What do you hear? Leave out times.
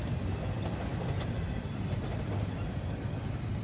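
Steel wheels of a double-stack container freight train's well cars rolling past on the rails: a steady heavy rumble with occasional clicks.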